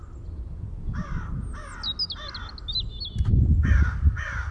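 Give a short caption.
A crow cawing in three runs of short, falling calls, about nine caws in all, over a low rumble. Small birds chirp high and thin in between.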